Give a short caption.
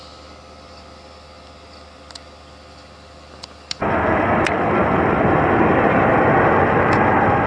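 A few faint clicks over quiet room tone.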